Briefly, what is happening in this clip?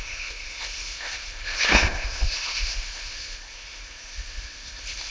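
Windsurf board sailing: water rushing under the hull and wind rumbling on the camera's microphone, with a few sharp knocks of the board on the chop.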